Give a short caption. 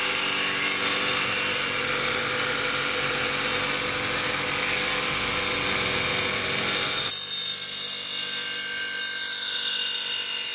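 Bench grinder motor running with a wire wheel brush scrubbing rust off a steel cleaver blade pressed against it: a steady hiss of wire on metal over the motor's hum.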